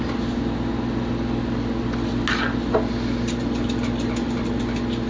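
Steady low electrical hum from a running kitchen appliance or fan, with a few light clicks and taps of handling.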